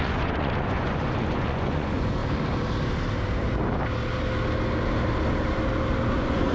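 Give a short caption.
Bajaj Pulsar NS200's single-cylinder engine running steadily at cruising speed, under wind noise on the microphone.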